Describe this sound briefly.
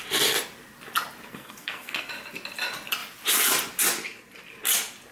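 Chopsticks and a ceramic spoon clicking faintly against a porcelain bowl.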